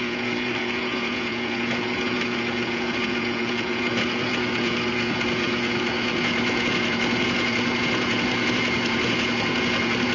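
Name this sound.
stand mixer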